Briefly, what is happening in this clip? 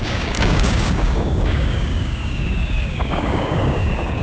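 Artillery explosions.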